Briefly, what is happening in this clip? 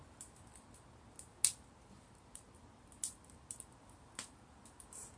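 Small wood fire crackling faintly, with scattered sharp pops.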